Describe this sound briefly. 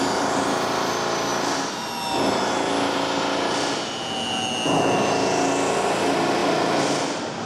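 TONE electric feedback torque wrench running on a nut, tightening it toward 11400 inch-pounds.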